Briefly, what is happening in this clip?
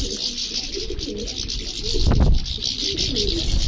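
Many small finches chirping and twittering together in a dense, continuous chorus. A few low coos come and go, and there are occasional short low thumps.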